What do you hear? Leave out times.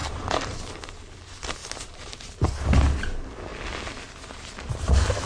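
Hands squeezing and crushing powdered BSN Plain Jane gym chalk (magnesium carbonate) in a bowl, giving soft, crunchy crumbling in irregular handfuls.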